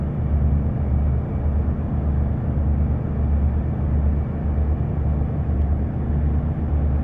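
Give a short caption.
A passing ship's diesel engine running steadily: a low, regular throbbing beat over a steady hum and a wash of noise.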